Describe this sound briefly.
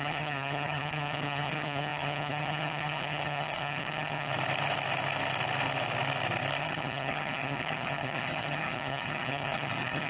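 Hobbyking SK450 quadcopter's four Turnigy Gold 1100 kV brushless motors spinning 10x4.5 props in flight, heard from the camera on the frame as a steady, loud multi-tone buzz.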